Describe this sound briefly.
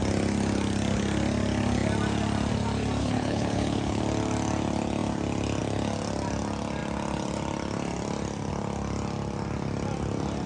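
An engine running steadily and slowly getting quieter.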